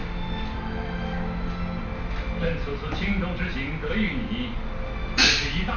Zhongyang N. Rd., Beitou Dist. - Dental Clinic
Dental Clinic, TV sound, Physicians and the public dialogue, Binaural recordings, Sony Pcm d50+ Soundman OKM II